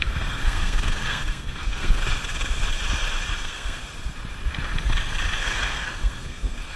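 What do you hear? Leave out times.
Skis scraping and swishing over soft spring snow through a run of turns.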